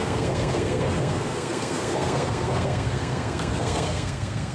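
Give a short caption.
Nagoya Municipal Subway N3000-series electric train pulling out and running away along the track, with rumbling and clattering wheels.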